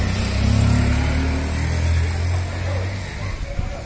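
Motorcycle engine running close by, a low rumble that fades away about three and a half seconds in.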